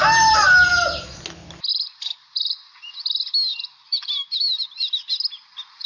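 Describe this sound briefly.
A rooster crows loudly.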